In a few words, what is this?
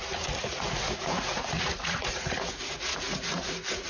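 canvas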